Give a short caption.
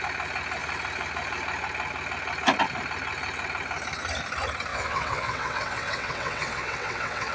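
Sonalika DI 745 tractor's diesel engine running hard under load as the tractor strains in loose sand, its rear wheels digging in. A few sharp knocks stand out above the steady engine noise.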